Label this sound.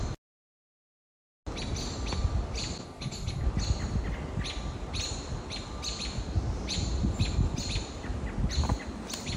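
bird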